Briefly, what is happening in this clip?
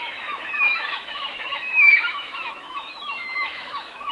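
Recorded seagull calls played from a children's talking pen touched to a picture book.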